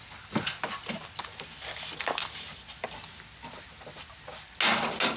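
Footsteps of heeled shoes clicking irregularly on brick paving, followed about four and a half seconds in by a louder, short rushing noise.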